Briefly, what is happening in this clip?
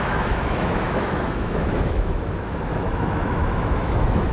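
Melbourne W-class and Z-class electric trams running along street track, with a steady rumble of wheels on rail.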